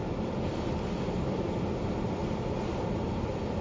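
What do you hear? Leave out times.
Autorack freight cars rolling past.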